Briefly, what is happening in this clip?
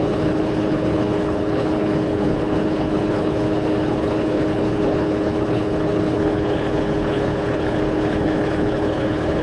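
A 1500 kVA Perkins diesel generator set running steadily, a loud hum with several held tones.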